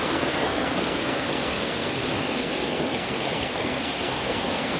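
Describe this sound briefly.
Mountain creek water running and splashing over rocks in small cascades, a steady even rush.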